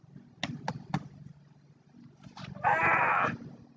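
A man's loud, strained yell of effort, about half a second long, as he throws a football. About a second earlier come three quick sharp taps.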